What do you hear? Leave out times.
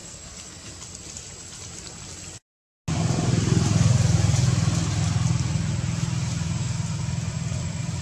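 A steady low hum of an idling engine.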